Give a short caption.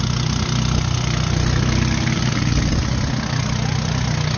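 Stern-mounted motor of a wooden river longboat running steadily under way, a continuous low engine hum.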